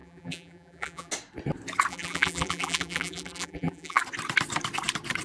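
A few light taps as egg goes into a paper cup of leftover instant ramen broth, then a utensil rapidly whisking the egg into the broth, a fast run of scraping clicks and sloshing against the cup.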